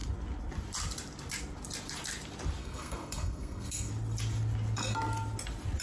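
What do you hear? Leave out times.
Irregular clinks and taps of spoons and crockery as golgappas are filled and eaten in a hurry, with a couple of brief vocal sounds from the eaters.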